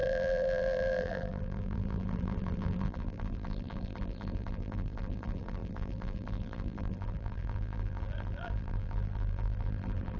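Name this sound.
boat engine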